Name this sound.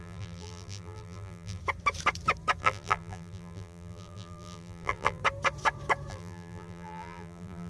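chicken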